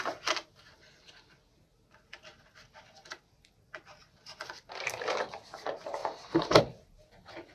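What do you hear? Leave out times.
Hands handling art supplies on a tabletop: paper sliding and rubbing, sticks of soft pastel clicking against each other and their tins, and a hinged plastic storage case being opened. The sounds come in short, separate bursts of rustling and clicking.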